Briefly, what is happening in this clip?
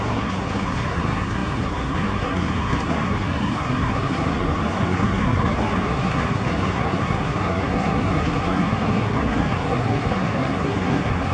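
Steady rumble of the container ship and the harbour tug working alongside it passing close by, mixed with wind noise on the microphone.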